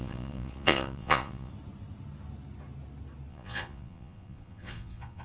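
Metal hand tools clinking on engine-mount nuts and bolts: two sharp clinks about half a second in, then a few fainter ones, over a steady low hum.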